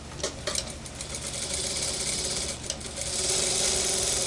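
Industrial lockstitch sewing machine stitching a suit sleeve into the armhole. A couple of sharp clicks come first, then two runs of stitching: a short one from about one and a half seconds in, and a longer, louder one after a brief stop near the three-second mark.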